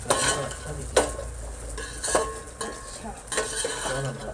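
Metal spoon stirring biryani in a cooking pot, clanking against the pot's side about once a second with a short metallic ring each time, while the food sizzles.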